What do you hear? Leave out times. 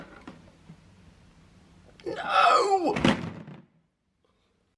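Lid of a metal tin storage box lifted open with a sharp clunk.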